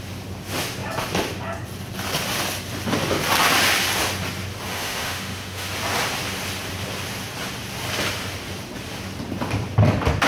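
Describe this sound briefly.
Rustling of a plastic bag and raw chicken scraps as they are tipped by hand into a woven sack.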